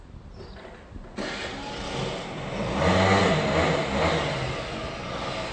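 Motor scooter engine coming on suddenly about a second in, revving up and dropping back, then running steadily as the scooter pulls away.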